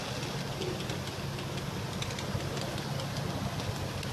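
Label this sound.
model train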